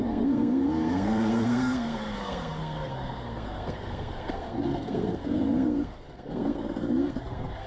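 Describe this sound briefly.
KTM 250 EXC two-stroke dirt bike engine at low speed, its revs rising and falling over and over in short throttle blips as it picks through slow, technical ground.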